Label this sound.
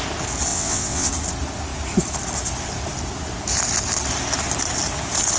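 grass rustling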